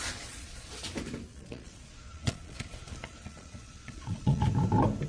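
Alloy wheel and tire being lifted and fitted onto the rear hub's wheel studs: rustling and a few light knocks, then a louder burst of scraping and clunking near the end.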